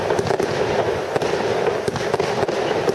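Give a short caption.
Fireworks display.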